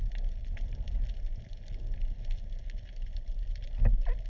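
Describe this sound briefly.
Underwater ambience heard through a handheld camera's waterproof housing.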